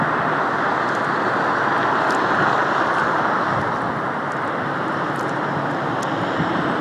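Steady traffic noise from cars driving along a snow-covered street, the tyres and engines making a continuous hiss.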